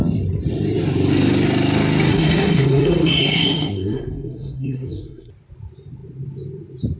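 A road vehicle passes by, its engine noise swelling and then fading out about four seconds in. After that come light clicks of laptop keyboard keys being tapped.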